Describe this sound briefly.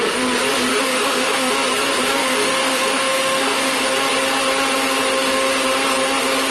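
NutriBullet Pro 900 blender: a few knocks and clicks as the cup is pressed onto the base.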